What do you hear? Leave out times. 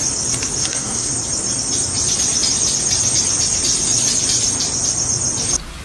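Crickets chirping in a steady high-pitched trill.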